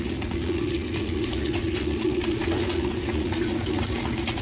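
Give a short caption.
Shaving brush whisking thick shave-soap lather around a lather bowl: a faint, steady wet swishing, with a couple of light knocks of the brush on the bowl, as the freshly added water is worked into the lather. A steady low hum runs underneath.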